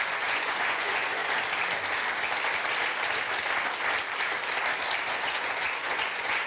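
Audience applauding steadily: dense, even clapping from a seated crowd.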